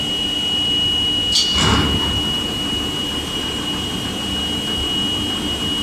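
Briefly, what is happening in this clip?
Automatic spray gun of a CNC paint spraying machine hissing as it sprays a wooden door panel.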